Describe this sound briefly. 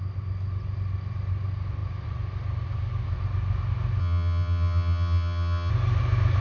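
Florida East Coast Railway freight train approaching.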